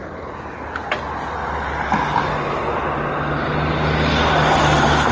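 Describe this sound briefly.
A car driving past on the road beside the pavement.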